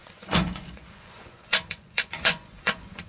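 Firewood being handled for a wood stove: one dull thud about half a second in, then a quick, irregular run of sharp wooden knocks and cracks.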